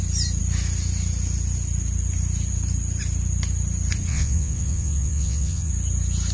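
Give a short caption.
Steady high-pitched chorus of insects over a low outdoor rumble, with a few faint rustles and clicks from handling.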